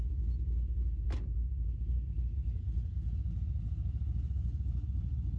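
A twin-turbo LS3 V8 idling steadily with a deep exhaust rumble. A single sharp click sounds about a second in.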